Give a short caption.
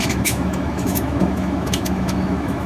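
Irregular crisp snaps and clicks of a knife cutting and trimming Chinese kale stalks by hand, over a steady low hum.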